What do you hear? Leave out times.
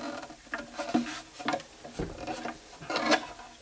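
Scattered light taps and clicks, about a dozen at irregular intervals, from handling a rusty metal fuel tank with a flashlight held against its filler neck.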